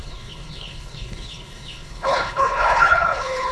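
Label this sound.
rooster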